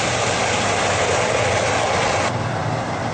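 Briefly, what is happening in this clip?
OO-gauge model trains running on the track: a steady whirr and rumble of motor and wheels that swells as a train draws near.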